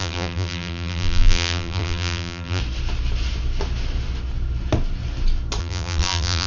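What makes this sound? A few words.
card pack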